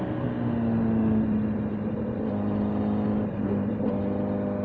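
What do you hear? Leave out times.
Motorcycle engine running at road speed.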